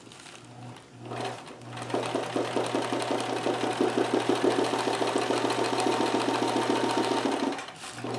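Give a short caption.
Kenmore 158.1914 sewing machine running at a fast, even stitch for free-motion embroidery, a steady motor hum under the rapid needle strokes.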